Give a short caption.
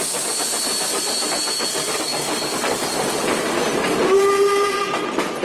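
Steam locomotive letting off a loud, steady hiss of steam.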